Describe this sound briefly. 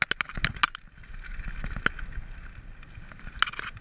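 Mountain bike ridden over a rough dirt singletrack: the chain and frame clatter and rattle over bumps as the tyres roll.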